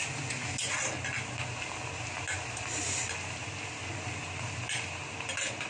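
Flat metal spatula stirring in a kadhai, giving irregular sharp knocks and scrapes against the pan, over a faint steady sizzle of sliced onions and dried red chillies frying in mustard oil.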